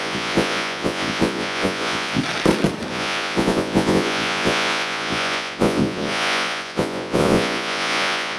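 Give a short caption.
Aerial firework shells bursting in quick succession: many sharp bangs over a dense crackle.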